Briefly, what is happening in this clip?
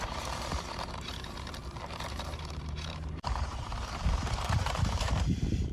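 Toy remote-control pickup truck driving over gravel: its small electric motor and plastic gears whirring while the wheels crunch and click over loose stones.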